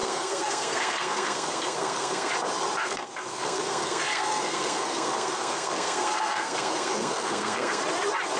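Steady steam hiss on a steam locomotive's footplate, broken several times by the scrape and clink of a coal shovel as the fireman fires coal into the firebox.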